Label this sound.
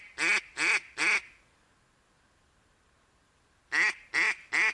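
duck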